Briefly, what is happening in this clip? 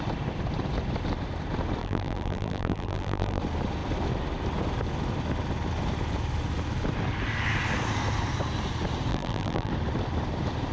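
Royal Enfield Classic's single-cylinder engine running steadily through its exhaust at highway cruising speed, heard from the handlebars along with wind and road noise.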